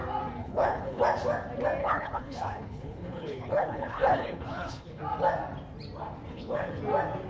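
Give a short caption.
Voices of a crowd talking in a street, with a dog barking in short repeated bursts throughout.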